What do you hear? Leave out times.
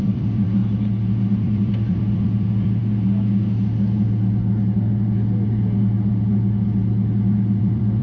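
Steady cabin drone of a Boeing 777-300ER's GE90 engines heard from inside the passenger cabin: a constant low hum over a broad rush of noise.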